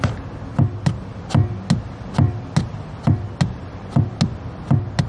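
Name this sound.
car pedal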